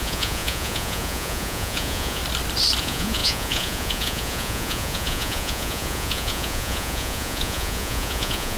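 Computer keyboard being typed on: scattered runs of faint key clicks over a low steady hum.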